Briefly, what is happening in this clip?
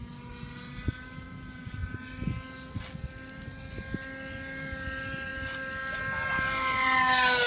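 Radio-controlled model airplane's O.S. .46 two-stroke glow engine buzzing at high revs in flight.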